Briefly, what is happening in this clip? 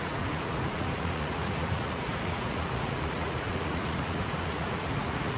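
Mountain stream water rushing steadily, a loud even roar with no break or change.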